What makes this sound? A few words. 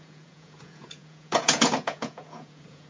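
can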